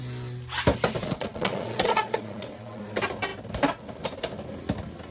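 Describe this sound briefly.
Two Beyblade X spinning tops, DranSword and Hells Scythe, in a plastic stadium.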